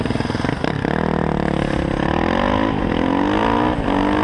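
Yamaha WR450F supermoto's single-cylinder four-stroke engine heard on board, pulsing at low revs, then pulling away after a sharp click about a second in. Its pitch climbs and drops back at gear changes around three and four seconds in.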